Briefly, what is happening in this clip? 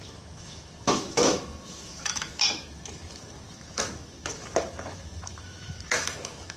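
Metal ladle stirring vegetable soup in an aluminium pot: liquid sloshing.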